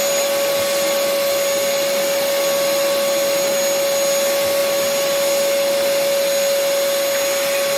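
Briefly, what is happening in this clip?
Vacuum cleaner running with a steady whine, its metal wand sucking dirt and dust out of a refrigerator's drip tray and the compartment around the compressor. The whine dips briefly a few times.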